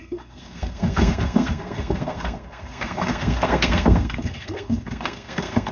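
Cardboard box knocking, scraping and rustling as dogs push into it and move around inside it, with paws scrabbling on the cardboard. The noise comes in dense, irregular bursts with low thumps, building up about half a second in.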